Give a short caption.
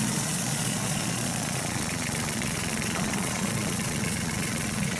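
Kubota B8200 tractor's three-cylinder diesel engine running just after starting, its pitch shifting several times as the tractor is driven and the front loader is raised.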